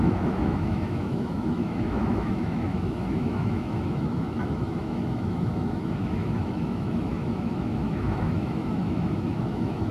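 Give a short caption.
PKP class EP07 electric locomotive hauling an intercity train as it approaches: a steady rumble.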